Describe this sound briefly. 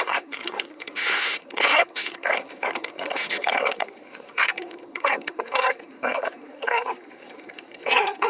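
Scattered metallic clinks, taps and rattles of hand tools, sockets and bolts being handled in a car's engine bay while the intake manifold bolts are being undone.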